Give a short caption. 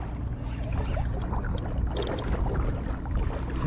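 Seawater sloshing and lapping around a person wading chest-deep, with wind buffeting the microphone.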